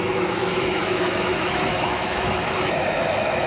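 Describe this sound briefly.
Breville Power Mixer stand mixer running steadily, its beaters churning thick churro dough as an egg is beaten in.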